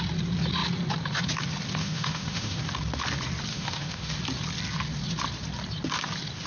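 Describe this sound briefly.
Dry, crunchy clay chunks crushed and crumbled by hand into a steel basin: a running gritty crunching with many sharp crackles and clicks as pieces snap and fall onto the metal, over a low steady background drone.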